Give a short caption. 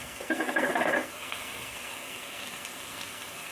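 Chopped onion sizzling in hot oil in a steel kadai, a steady frying hiss. A few sharp knocks and one longer clatter of metal come through it.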